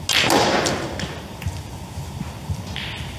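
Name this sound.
snooker ball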